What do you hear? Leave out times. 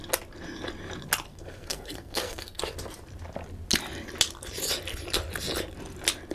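Close-miked eating by hand: crisp panipuri shells crunching as they are bitten, and wet chewing of noodles with sharp mouth clicks.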